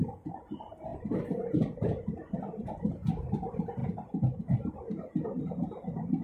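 Train running on its rails, heard from inside the carriage: a steady rumble broken by quick, uneven low thumps of the wheels and bogies.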